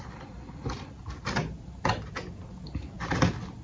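Thin painted polycarbonate body shell of an RC truck handled and turned over by hand, giving about five short plastic scrapes and crinkles.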